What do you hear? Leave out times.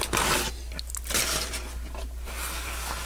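Close-miked rustling and crinkling of a burger's paper wrapper as the burger is handled and slid out onto the board.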